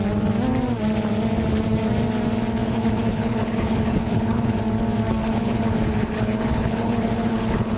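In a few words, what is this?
drone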